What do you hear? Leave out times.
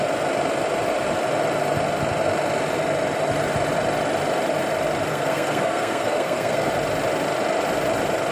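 Railway locomotive idling close by, a steady mechanical hum with several constant tones.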